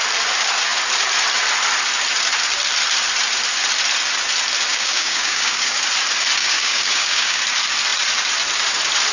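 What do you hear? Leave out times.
Light rain falling steadily: an even hiss flecked with the ticks of many small drops.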